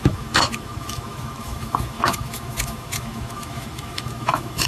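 A few faint, separate clicks and taps of hands handling a lump of modelling dough over plastic moulds on a table, over a faint steady hum.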